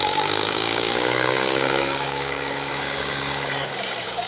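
Swaraj tractor diesel engines revving up and held at high revs under full load as two tractors pull against each other in a chained tug-of-war. The engine note rises over the first two seconds, holds, then eases near the end.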